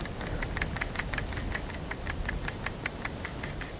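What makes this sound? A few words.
fishing reel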